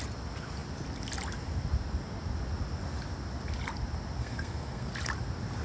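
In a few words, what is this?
footsteps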